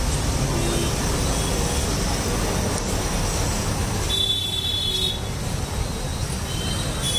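Steady street-traffic rumble from passing vehicles, with a short high horn toot about four seconds in.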